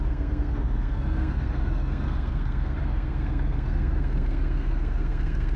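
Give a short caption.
Heavy diesel earthmoving machinery running.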